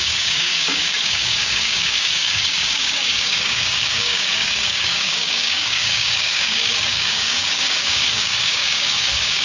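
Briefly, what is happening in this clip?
Tarantulas frying in hot oil in a steel wok: a steady sizzle.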